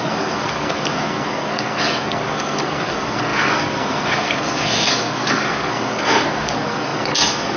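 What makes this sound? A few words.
touchscreen taps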